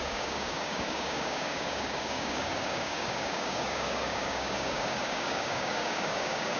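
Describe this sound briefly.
Shallow river rushing over rocks.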